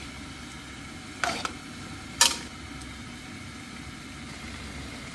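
A spatula clacking against a non-stick wok while stir-frying vegetables and prawns: a light tap just after the start, then two louder clacks about a second and a half and two seconds in, the second the loudest. Under them runs a steady low rumble.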